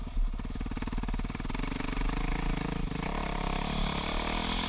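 Motocross bike engine heard from the rider's helmet camera, accelerating out of a corner onto a straight: the engine note climbs, drops abruptly about three seconds in, and climbs again.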